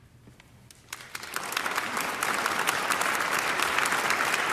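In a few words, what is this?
applause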